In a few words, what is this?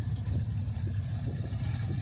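car engine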